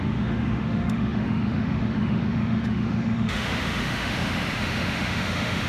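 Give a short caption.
Steady city traffic noise with a low hum.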